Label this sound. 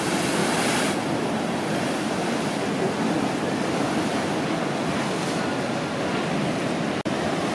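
ocean waves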